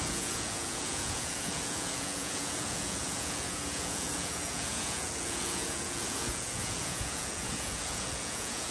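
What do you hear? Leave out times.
Mrliance 2300 PSI electric pressure washer running, its wand spraying a jet of water onto concrete: a steady spray hiss over a motor hum.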